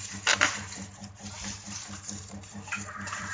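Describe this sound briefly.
Black plastic bag and bubble-wrap packaging crinkling and tearing as it is cut open with scissors, with irregular snips and rustles over a steady low hum.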